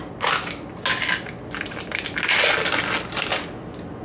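A plastic seal being peeled and crinkled off a tub of vegan cream cheese, in several short crackly bursts. The longest and loudest comes about two and a half to three and a half seconds in.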